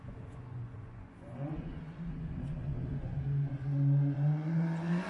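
Seat Leon Cupra 300's turbocharged 2.0-litre four-cylinder, breathing through an aftermarket 3.5-inch E-Exhaust cat-back system, accelerating hard toward the listener. The engine note climbs in pitch and grows steadily louder, reaching a really loud close pass-by at the very end.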